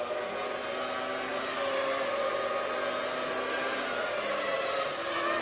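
Onboard sound of a Williams FW19 Formula One car's Renault V10 engine running at high revs, its note dipping and rising slightly through the corners. About five seconds in the sound changes as the view moves to the cars heard from trackside.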